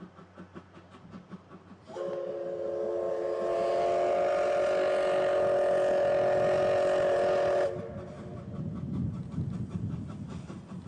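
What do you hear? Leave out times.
Japanese C11 steam tank locomotive C11 123 working a train with rhythmic exhaust chuffs.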